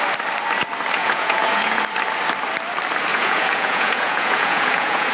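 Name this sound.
crowd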